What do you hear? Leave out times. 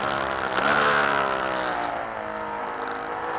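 Ferrari 312B's three-litre flat-12 racing engine heard on board, revving up through the gears and falling back on the overrun and under braking.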